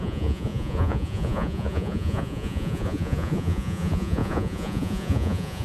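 UTV (side-by-side) engine running while driving on a rough dirt track, with wind buffeting the microphone and frequent knocks and rattles from the bumps.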